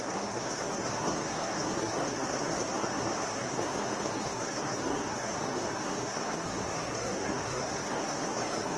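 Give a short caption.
Heavy thunderstorm rain pouring steadily onto leafy trees, an even, unbroken downpour hiss.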